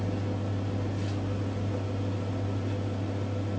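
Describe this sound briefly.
Steady low hum of kitchen room tone.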